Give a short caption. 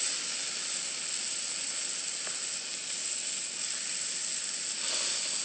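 Shrimp, fish and onion slices sizzling on a hot grill pan.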